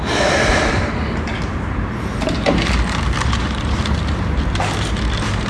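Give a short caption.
A person breathing close to a phone microphone.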